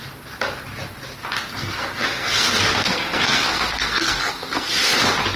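A sheet of paper rustling as it is pressed onto and rubbed over wet spray paint on a board to texture it, swelling twice, about two and a half and five seconds in.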